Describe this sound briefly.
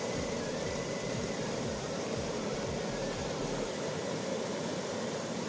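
River rapids: whitewater rushing steadily over rocks in a constant, even roar.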